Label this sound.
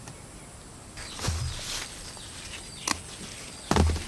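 rooster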